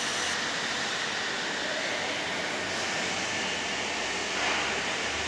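MIG welding wire feeder running, its drive rolls pushing copper-coated MIG wire through to the torch with the trigger held, over a steady machine noise; the highest part of the hiss drops away about half a second in.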